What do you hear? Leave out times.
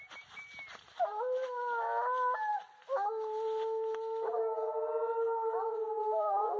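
A pack of American-type hunting hounds baying in drawn-out howls, with more than one voice overlapping.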